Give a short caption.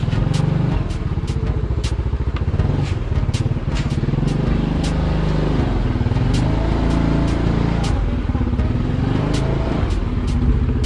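Small motor scooter's engine running as it rides along, its pitch rising and falling a few times with the throttle, with scattered sharp clicks and rattles at irregular intervals.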